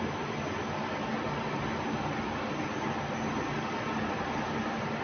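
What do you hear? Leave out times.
Steady machinery noise from a running snack-food production line, conveyors and dryer together, with a low hum under an even din.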